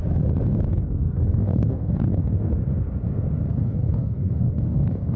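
Strong wind buffeting the microphone over the low rumble of a landing Boeing 737-800's CFM56 jet engines as the airliner rolls out after touchdown.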